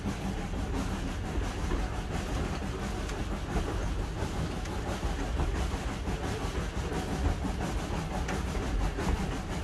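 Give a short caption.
Steady running noise of a train hauled by the 1927 SACM 040 T17 steam tank locomotive, heard from an open carriage just behind the engine: wheels clattering on the rails with a constant rumble.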